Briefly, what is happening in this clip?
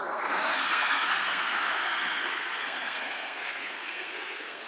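Potassium chlorate and flour fuse burning with a steady hiss.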